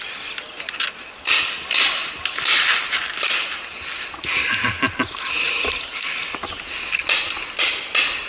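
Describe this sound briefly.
Steel safety carabiners clicking and clinking against each other and a steel cable again and again.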